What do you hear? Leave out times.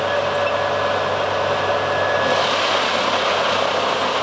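Morbark 30RXL whole-tree chipper running under load, its engine and chipping mechanism making a loud, steady mechanical din while logs are fed in and chips are blown out.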